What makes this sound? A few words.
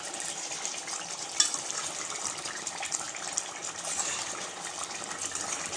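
simmering gravy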